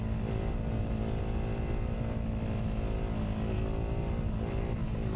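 A KTM supermoto motorcycle engine held at steady revs through a wheelie, with wind rushing past. Near the end the revs dip and rise again as the throttle is worked.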